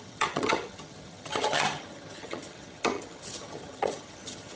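Scattered sharp clicks and knocks, about half a dozen, from gloved hands handling plastic and metal parts under a car's hood.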